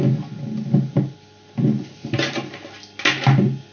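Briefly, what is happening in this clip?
Plastic case of an Apple MagSafe power adapter being prised apart with flat pliers: scattered clicks, scrapes and handling knocks.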